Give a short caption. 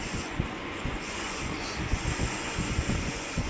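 Wind buffeting the microphone and the rumble of mountain-bike tyres on asphalt during a fast road descent.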